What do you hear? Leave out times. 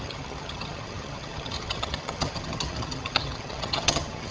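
Typing on a computer keyboard.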